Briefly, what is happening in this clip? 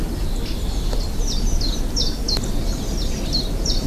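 Steady low water and wind noise around a small boat on a river.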